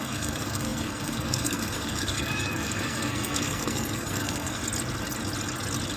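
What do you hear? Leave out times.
A steady, even hiss of background noise.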